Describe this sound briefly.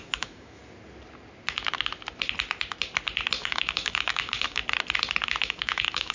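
Typing on a GMMK Pro mechanical keyboard with JWK Black linear switches, modded with PE foam, EVA plate foam and masking tape in the bottom case. A few short bursts of keystrokes and a brief pause.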